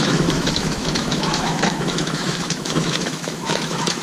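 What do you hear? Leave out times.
A pony's hooves clopping and a light two-wheeled Hartland Piccolo cart rolling over gravel: a steady stream of irregular sharp clicks and crunches.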